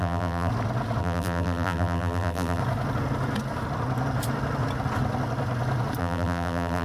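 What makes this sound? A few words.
boat engine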